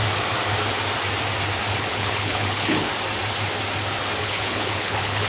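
Hot oil sizzling steadily as potato wedges deep-fry in an iron karahi, with a low steady hum underneath and a brief bump a little past the middle.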